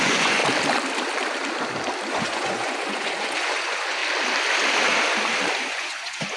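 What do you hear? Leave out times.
Small sea waves washing and splashing against shoreline rocks, swelling and easing.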